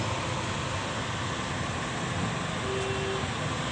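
Steady background din of a roadside shop, an even hum and rumble with no distinct event. A short faint tone sounds about three seconds in.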